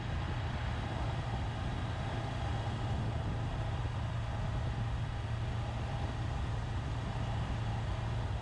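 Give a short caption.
Honda 400X's parallel-twin engine running at a steady speed under way, its even low hum over a steady rush of road and wind noise, with no change in revs.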